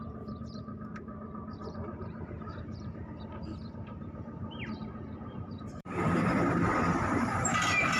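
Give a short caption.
Steady outdoor background hum with a constant high whine and a few faint chirps.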